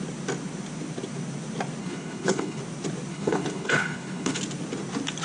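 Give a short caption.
A handful of faint, irregular clicks and taps as DDR4 registered DIMM memory modules are set into the motherboard's DIMM slots, placed but not yet pressed fully home.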